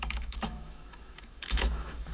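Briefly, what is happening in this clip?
Computer keyboard keystrokes typing a search term.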